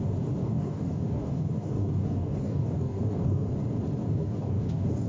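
Airbus airliner on its landing roll, a loud, steady, deep roar of the jet engines and the rollout heard from the cockpit.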